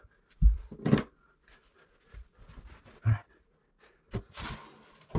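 Scattered knocks and light clatter of hand tools and parts being handled and set down on a tiled floor, with rustling and a couple of heavy breaths.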